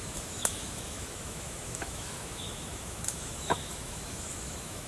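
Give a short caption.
Knife slicing garlic cloves on a wooden cutting board.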